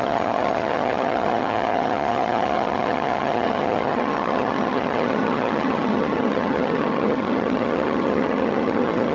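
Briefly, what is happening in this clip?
Saitama Railway 2000 series electric train running through a tunnel, heard from inside the car: a steady loud rumble of wheels on rail echoing off the tunnel walls.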